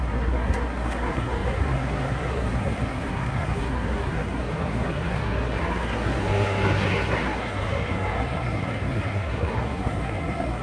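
Steady street traffic noise, with a motor vehicle passing more loudly about five and a half to seven and a half seconds in.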